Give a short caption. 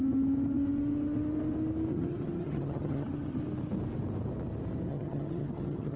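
2007 Suzuki GSX-R 1000's inline-four engine heard from on board, with wind rushing over the microphone.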